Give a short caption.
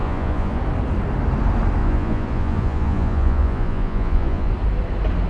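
Road traffic on a city street.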